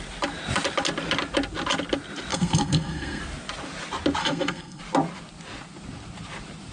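Scattered light clicks and taps as hands and pliers work at a heater-core hose and its clamp among the engine's hoses, with one sharper knock about five seconds in; after that only faint rustling.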